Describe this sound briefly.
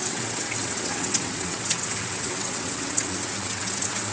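Steady rain falling on pavement and puddles, with scattered drop ticks.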